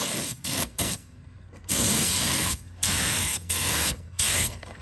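Air-fed gravity-feed spray gun spraying clear coat onto a bumper panel, in about seven bursts of hiss as the trigger is pulled and let go, the longest just under a second.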